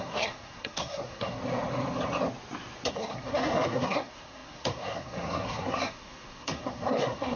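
Hand file working the end of a metal strip clamped in a jeweler's miter jig, filing it to a 45-degree angle: about five strokes of roughly a second each, with a tick as the file meets the work between strokes.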